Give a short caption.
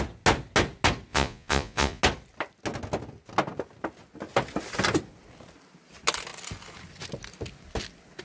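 Corded electric drill driving screws into thin metal roofing sheet in short bursts.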